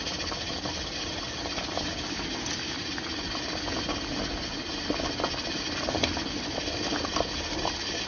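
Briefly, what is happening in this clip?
Pot of napa cabbage soup at a rolling boil: steady bubbling and hissing of the broth.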